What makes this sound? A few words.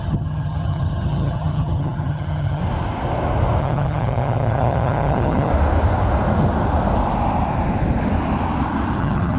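jet airliner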